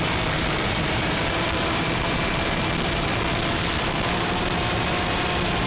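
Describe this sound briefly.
Loud, steady rush of air over a model aircraft's onboard camera in flight.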